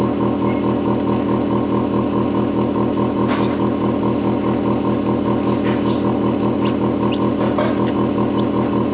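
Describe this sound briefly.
Forced-air incubator's fan making a loud, steady hum. A few faint short sounds come from a Black Mottled Belgian d'Uccle chick pecking its way out of its egg.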